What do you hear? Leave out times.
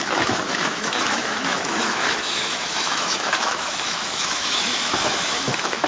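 Outdoor ice hockey in play: skate blades scraping and hissing on the ice, with many sharp clacks and knocks of sticks and puck, and players' voices calling out.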